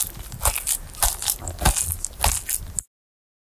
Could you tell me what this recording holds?
Squish from a pot of overcooked rice and a spoon.
Foley, Gross, Slosh, Squish, Wet